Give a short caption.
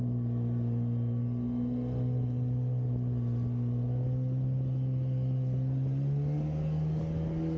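Jet ski engine running at speed, a steady drone over the hiss of water spray.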